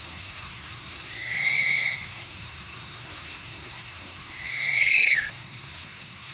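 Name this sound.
parrot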